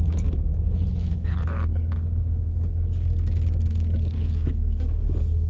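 Vehicle engine running at low speed with a steady low rumble, heard from inside the cabin as it rolls slowly across a parking lot.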